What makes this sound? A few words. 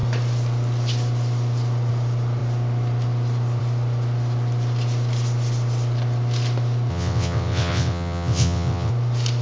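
machine hum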